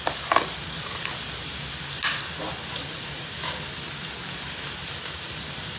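A few light metallic clinks and taps of serving utensils against a stainless steel pot, plate and grill pan, the sharpest about one and a half seconds in, over a faint steady hiss.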